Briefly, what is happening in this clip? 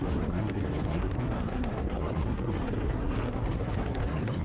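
Steady wind rushing over the microphone at road speed, over the even drone of a Can-Am Ryker 900's three-cylinder engine cruising.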